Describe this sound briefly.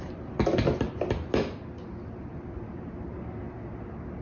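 Metal spoon stirring and scraping a thick powdered-sugar and cocoa glaze in a stainless steel bowl, with a few sharp clinks of the spoon against the bowl.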